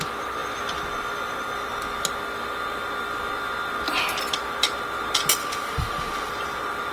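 Scattered light metal clicks and taps as a motorcycle carburetor is handled and taken apart on a workbench, over a steady electrical hum.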